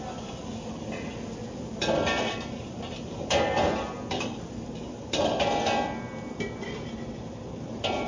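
A long steel ladle scraping and stirring in a large iron kadai, striking the pan four times with ringing metallic clangs a second or two apart, over a steady sizzle of onions and tomatoes frying in oil.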